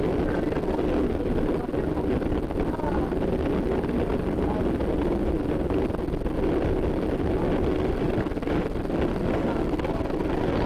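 New York City Subway train running at speed through a tunnel, heard from aboard: a loud, steady rumble of steel wheels on rail with a faint squeal above it.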